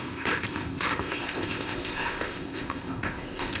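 Scattered plastic clicks and taps from a wifi router and its hinged antennas being handled on a table, with one sharp click about a second in and a few more near the end. A faint steady hum runs underneath.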